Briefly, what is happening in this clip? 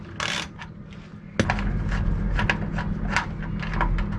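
A hand tool working the rear differential's fill plug on a Ford Ranger: a scattered run of sharp metallic clicks and clinks as the plug is undone.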